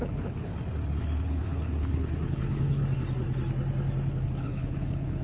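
GMC Sierra Denali HD pickup's engine running as the truck rolls slowly past, its note stepping up to a higher pitch about one and a half seconds in. A brief knock right at the start.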